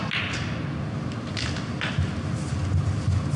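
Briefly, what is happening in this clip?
Snooker balls clicking: a series of sharp, separate knocks from the cue tip striking the cue ball and balls colliding on the table.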